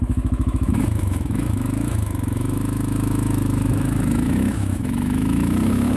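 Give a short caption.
Honda XR650L's single-cylinder four-stroke engine idling steadily.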